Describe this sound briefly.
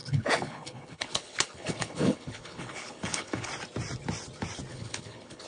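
A hand in a clear disposable plastic glove rubbing and handling a leather sneaker.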